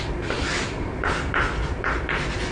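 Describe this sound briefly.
Chalk on a chalkboard as an equation is written out.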